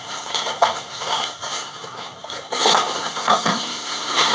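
Plastic bags and packing wrap rustling and crinkling as a model locomotive is unwrapped by hand, in uneven bursts with a few sharper crackles.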